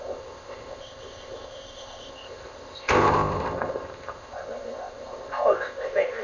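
A door banged shut about three seconds in, one loud bang with a brief rattle, followed by men talking at a distance.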